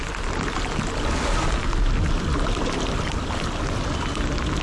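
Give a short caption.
Steady rain falling, many small drop ticks over a constant hiss.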